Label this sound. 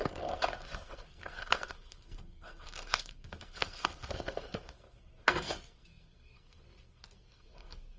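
plastic wrapper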